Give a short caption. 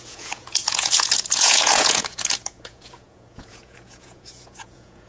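Plastic wrappers of Upper Deck hockey card packs crinkling in short bursts as packs are handled from the box.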